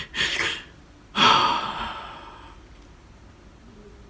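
A woman who is crying takes a quick breath in, then lets out a long sigh about one and a half seconds in that fades away.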